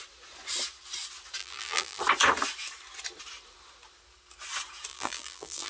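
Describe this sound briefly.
Glossy pages of a large hardcover photobook being turned by hand, one after another: faint, intermittent paper rustles and soft swishes.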